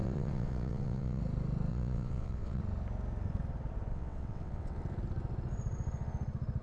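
Yamaha NMAX 155 scooter's single-cylinder engine running at low speed on a slow ride, its steady beat easing a little about two and a half seconds in.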